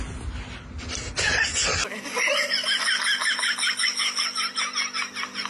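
Low rumbling noise with a few short, sharp bursts, then, from about two seconds in, a person laughing in a rapid, high-pitched string of short pulses.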